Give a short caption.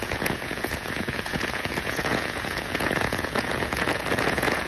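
Steady rain pattering on a surface: an even hiss packed with fine crackles.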